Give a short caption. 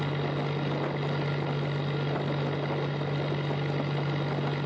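Fishing boat's engine running steadily under way, a loud, unchanging drone with a strong low hum.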